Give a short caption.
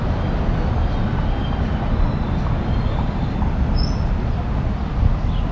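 Street traffic with a steady low rumble.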